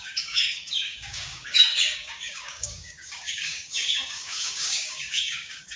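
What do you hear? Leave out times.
Fischer's lovebirds chattering.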